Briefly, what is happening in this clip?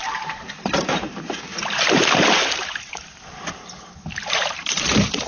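Largemouth bass thrashing and splashing at the water's surface, hooked on a topwater lure, in a few separate bursts.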